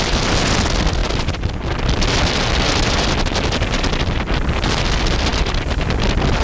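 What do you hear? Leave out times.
Wind buffeting the microphone aboard a boat at sea, rising and falling in uneven gusts, over the rush of sea water.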